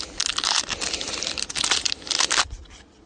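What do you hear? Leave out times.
Foil Pokémon booster-pack wrapper crinkling and tearing as it is pulled open by hand.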